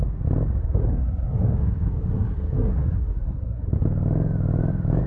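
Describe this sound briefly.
Motorcycle engine rumbling at idle and low speed while crawling through a traffic jam.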